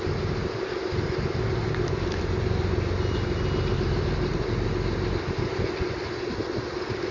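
Training ship's engines running slow as it comes into harbour: a steady hum over an uneven low rumble.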